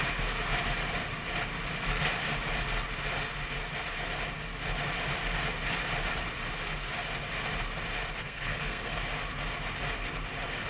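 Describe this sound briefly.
Motorcycle ride heard from a camera on the rider.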